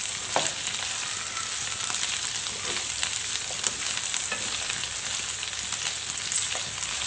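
Chopped okra sizzling steadily as it fries in hot oil in a frying pan, stirred with a spatula, with a few light ticks of the spatula against the pan.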